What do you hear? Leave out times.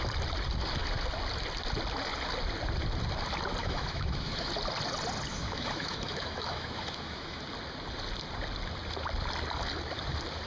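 Kayak paddling on a riffling river current: irregular splashes of water.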